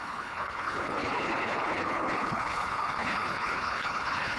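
Steady rushing outdoor background noise, a little louder after the first second, with a faint tick about four seconds in.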